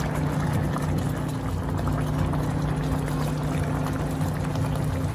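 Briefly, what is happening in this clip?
Thick beef gravy simmering and bubbling in a frying pan, a dense steady crackle, over a steady low hum.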